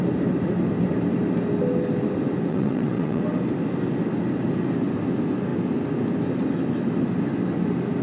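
Steady cabin noise of an Airbus A320 descending on approach, heard from a window seat over the wing: the even rush of airflow and the engines' low drone, with a faint steady hum running under it.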